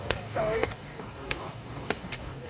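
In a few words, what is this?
voices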